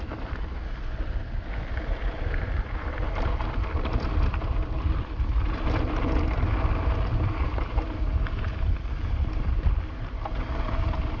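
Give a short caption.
Mountain bike riding down a rough, rocky trail: tyres rolling over stones and gravel, the bike rattling, and wind on the camera microphone.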